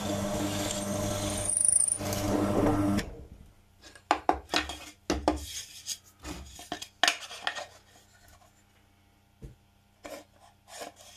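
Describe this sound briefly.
Steady rasping of wood being abraded in two long spells, with scattered light wooden knocks and clicks in the gap between them.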